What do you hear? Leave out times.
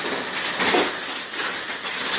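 Heavy hailstorm: hailstones and rain pelting a concrete patio in a dense, continuous clatter of countless small impacts.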